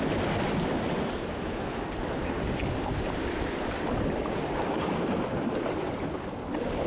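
Sea waves surging and splashing against the granite boulders of a jetty, with wind buffeting the microphone.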